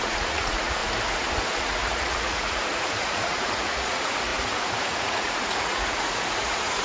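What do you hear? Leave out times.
Steady rush of flowing water, even and unbroken.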